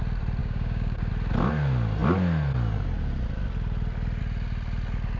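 2017 BMW R1200GS's boxer-twin engine on its standard exhaust, idling steadily and revved with quick throttle blips: two close together about a second in, and another near the end, each rising sharply and falling back to idle.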